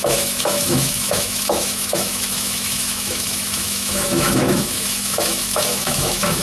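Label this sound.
stirring spoon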